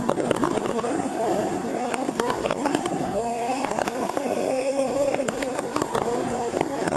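Fireworks going off: a dense, continuous crackle of many small rapid pops from bursting crackling stars.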